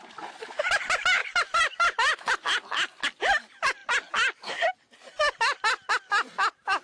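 A person laughing hard in rapid, high-pitched bursts, about three or four a second, for about six seconds before stopping.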